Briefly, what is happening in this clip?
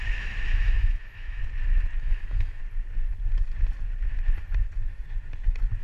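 Wind buffeting a helmet-mounted camera's microphone, with the rattle of a mountain bike over a rough dirt trail at speed.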